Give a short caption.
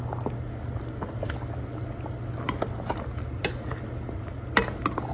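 Balbacua stew bubbling in an enamelled cast-iron pot over a steady low hum, with irregular sharp clicks of a utensil against the pot as green onions and chilies are stirred in.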